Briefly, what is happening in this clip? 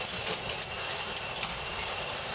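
Bottling machine on a mineral water line running steadily: a constant high whine over hiss.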